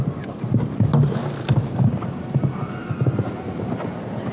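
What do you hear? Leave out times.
A horse's hooves cantering on sand footing: an uneven run of dull thuds.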